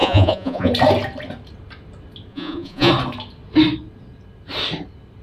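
A woman retching and gagging over a toilet bowl, with wet, gurgling throat sounds, then several heavy breaths about a second apart.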